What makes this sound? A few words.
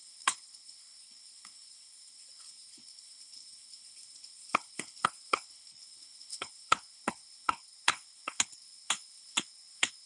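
machete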